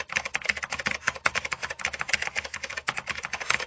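Computer keyboard typing: a fast, even run of keystroke clicks, about ten a second.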